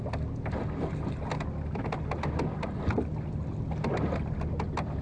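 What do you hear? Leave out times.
Choppy lagoon water splashing and slapping irregularly against the wooden bow of a Venetian rowing boat under way, with a steady low hum underneath.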